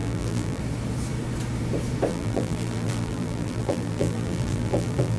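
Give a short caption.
Marker writing on a whiteboard: faint strokes.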